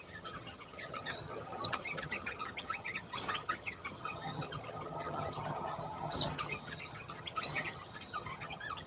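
Olive-winged bulbuls calling: a short high note repeats steadily, and three louder, sharp rising calls come about three, six and seven seconds in.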